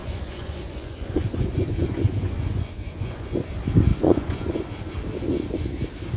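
Insects chirping steadily, a high pulsing trill about five times a second, over a low rumble of wind and handling noise on a phone microphone, with a few soft thumps about four seconds in.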